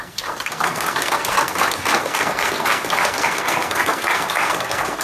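A roomful of people applauding, dense clapping that builds over the first second and then holds steady.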